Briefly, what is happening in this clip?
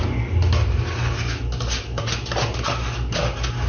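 A metal spoon scraping yogurt out of a plastic tub, with a crumpled foil lid crinkling in the hand, as many short scrapes and rustles. A steady low hum runs underneath.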